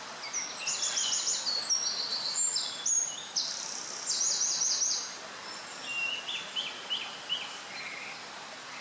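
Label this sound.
songbird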